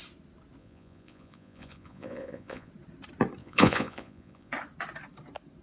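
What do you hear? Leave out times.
A geared-down Lego Power Functions M motor whirring steadily.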